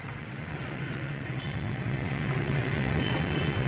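Steady low rumble of street traffic and urban background noise, with a faint thin high tone about three seconds in.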